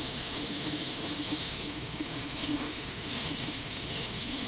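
Kitchen faucet running steadily into a stainless steel sink, a constant hiss of falling water.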